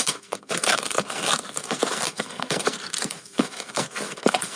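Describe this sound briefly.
Packing tape and cardboard of a postage box being cut with scissors and torn open, a steady run of irregular snips and rips.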